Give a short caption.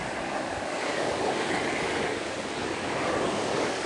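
North Sea surf.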